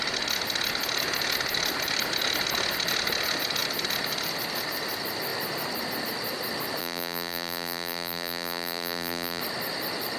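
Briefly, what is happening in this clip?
Scale RC Jeep Wrangler JK Rubicon's onboard engine-sound module playing a simulated engine running as the truck crawls.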